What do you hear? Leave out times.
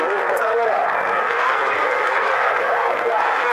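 Distant radio voices coming through a President HR2510 transceiver's speaker: unintelligible and overlapping, squeezed into a narrow, tinny band over steady static hiss.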